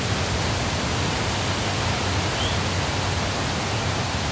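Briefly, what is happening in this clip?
A steady, even rushing noise of an outdoor ambience.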